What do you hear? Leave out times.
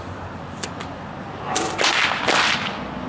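An 8-foot, 12-plait cowhide bullwhip cracking in a fast figure eight.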